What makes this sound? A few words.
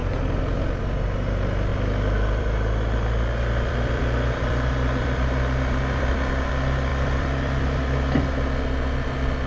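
motorcycle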